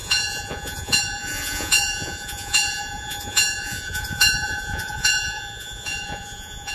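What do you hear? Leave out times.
MBTA commuter rail train: a low diesel rumble under steady tones.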